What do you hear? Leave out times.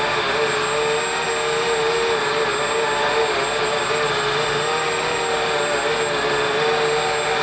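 Micro RC helicopter's electric motor and five-blade rotor running in a hover: a steady hum that wavers slightly in pitch.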